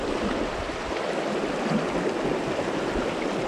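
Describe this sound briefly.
River water running steadily over a shallow riffle, an even rushing wash.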